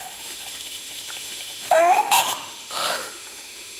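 Tap running into a metal sink basin, with a loud burst of voice about two seconds in and a shorter, noisier sound a second later.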